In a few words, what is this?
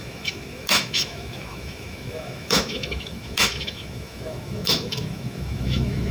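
switch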